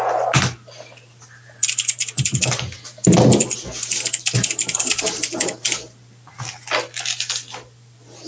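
Computer keyboard typing picked up through a video-call microphone: a quick run of key clicks for a few seconds, with one louder knock about three seconds in, over a faint low hum.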